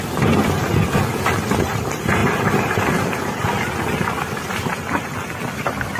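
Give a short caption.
A motorcycle and loose rocks tumbling down a steep rocky slope: a rumble of sliding debris broken by a series of knocks and thuds.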